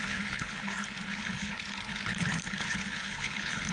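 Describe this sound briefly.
Mountain bike (29er) riding over a rocky dirt trail: tyres rolling on dirt and stones, with scattered knocks and rattles from the bike.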